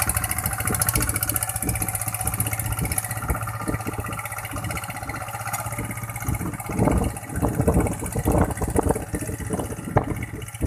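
Kubota engine on a paddy-field tractor running steadily through a new steel exhaust as the machine works through flooded mud. From about six and a half seconds in, louder uneven noise comes in over the engine.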